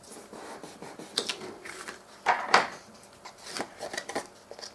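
Paper and cardstock being handled and rustled on a cutting mat, with a few sharp taps and two louder clatters about two and a half seconds in. Then small scissors snip through the cardstock, trimming off the excess paper strips.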